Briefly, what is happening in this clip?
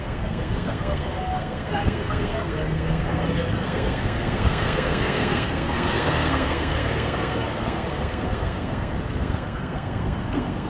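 Town-centre road traffic.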